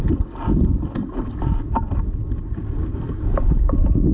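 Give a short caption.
Wind buffeting the microphone in uneven gusts, with scattered small clicks and knocks from fishing tackle being handled: a lure and the rod and reel.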